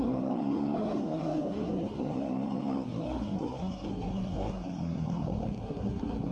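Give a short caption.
Dirt bike engine running under way, its revs rising and falling repeatedly as the bike is ridden up a grassy hillside trail.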